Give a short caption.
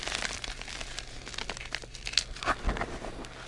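Gloved hands crushing and squeezing gym chalk.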